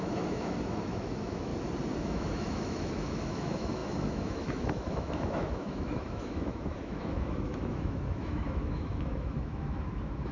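A New York City subway train running along the platform: a loud, steady low rumble that eases off slightly near the end.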